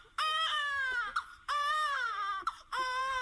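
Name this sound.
baby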